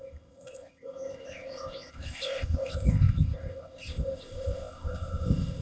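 Background birds calling: a low, nearly continuous cooing line with short chirps over it, along with uneven low rumbles that are loudest about three seconds in and again near the end.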